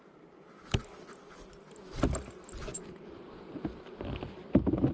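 Honey bees buzzing in a steady drone close around the microphone. There is one sharp knock about a second in, and bursts of knocking and rustling from the hive equipment being handled.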